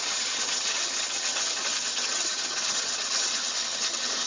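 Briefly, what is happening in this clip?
MIG welder arc on steel plate.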